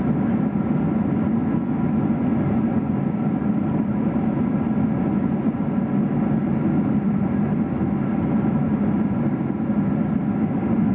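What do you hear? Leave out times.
Cabin noise of a Boeing 777-300ER in flight, heard from a window seat over the wing: a steady roar of rushing air and the GE90 engines, with a set of steady tones over it.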